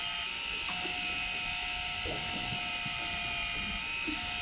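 Electric deep-drop fishing reel's motor running with a steady high-pitched whine.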